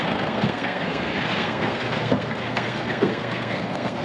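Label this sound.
conveyor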